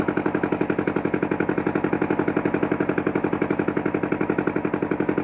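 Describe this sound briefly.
A river boat's engine running steadily with a fast, even pulse.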